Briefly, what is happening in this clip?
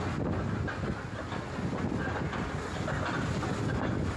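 Steady rumble of wind and choppy sea water.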